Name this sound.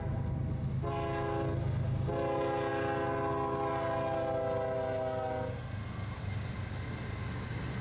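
freight train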